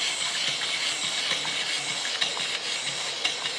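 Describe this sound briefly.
Wind-up toys (a walking robot and chattering teeth) running across a tabletop, their clockwork motors whirring with a fast, even rattle of clicks and plastic feet tapping.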